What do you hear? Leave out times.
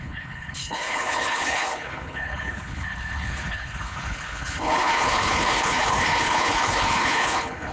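Norfolk Southern diesel freight locomotives sounding their horn as they approach: long, long, short, long, the pattern for a grade crossing.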